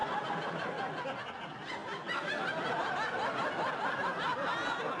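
Sitcom studio audience laughing loudly and steadily, a crowd of many voices at once.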